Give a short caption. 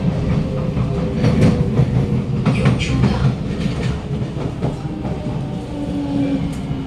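Kawasaki Nippon Sharyo C751B metro train car heard from inside as it slows into a station: a steady wheel and running rumble.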